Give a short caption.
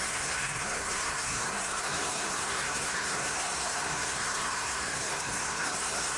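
Concert audience applauding steadily, with some voices in the crowd.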